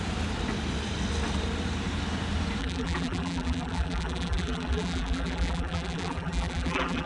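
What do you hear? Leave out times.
Diesel engines of hydraulic excavators running steadily under load as a deep, continuous drone, with a few sharp knocks.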